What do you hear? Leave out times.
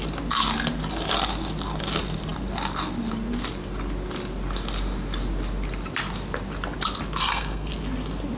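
Close-miked biting and chewing of a crispy fried spring roll (popiah goreng), with many short, sharp crunches.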